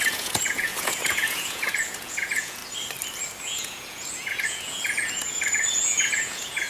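Forest birds calling in the canopy: one bird repeats a short chirp about twice a second while others add higher calls and whistles above it.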